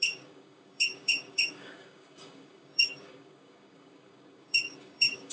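Anova sous vide cooker's touchscreen beeping as its buttons are tapped to set the cooking time: about eight short, high, single-pitched beeps at uneven intervals, over a faint steady hum.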